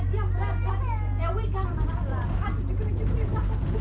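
Passengers' voices chattering inside a moving bus over the steady low drone of its engine.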